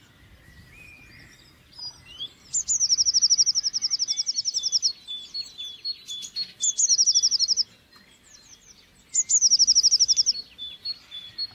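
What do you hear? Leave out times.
Blue tit singing.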